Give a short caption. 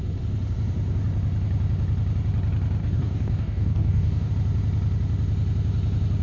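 Harley-Davidson V-twin motorcycle engine running steadily at low road speed, heard close up from the handlebars.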